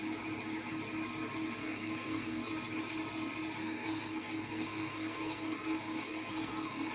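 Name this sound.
background noise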